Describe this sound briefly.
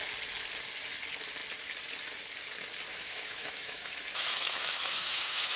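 Small stream fish frying in hot oil in a steel wok.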